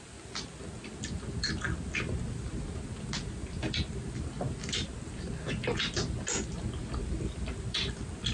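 Boiled crawfish shells cracking and snapping as they are peeled by hand: scattered, irregular sharp clicks, the loudest about six and a half seconds in.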